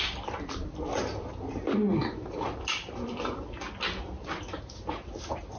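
Close-up eating sounds of a person eating rice and dal with her fingers: scattered wet mouth smacks and chewing clicks, with a brief falling squeak about one and a half seconds in.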